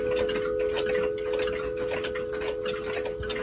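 Pendulum wall clocks ticking faintly, the beats of several clocks overlapping unevenly, with a faint steady hum under them.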